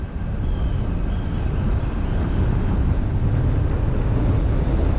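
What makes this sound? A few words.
car wind noise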